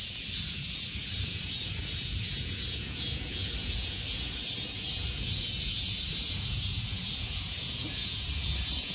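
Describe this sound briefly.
Cicadas buzzing.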